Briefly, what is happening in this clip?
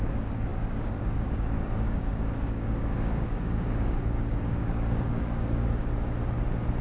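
TVS Ronin 225's single-cylinder engine running steadily at cruising speed on the highway, heard from the rider's seat with wind rushing over the microphone.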